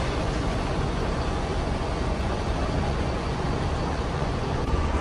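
Steady low rumble of idling diesel bus engines and traffic, with an even hiss over it.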